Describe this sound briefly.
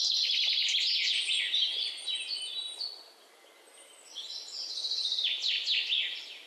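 Birds singing.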